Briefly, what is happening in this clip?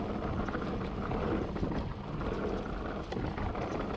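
Wind buffeting the microphone of a camera on a moving mountain bike, with the rushing hiss of tyres over the trail and scattered knocks and rattles from the bike.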